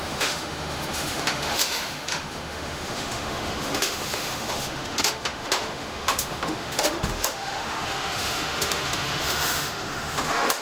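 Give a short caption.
Bakery work noise: a steady hum of machinery with scattered clatter and knocks of metal baking trays.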